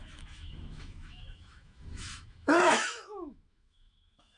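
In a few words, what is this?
sneeze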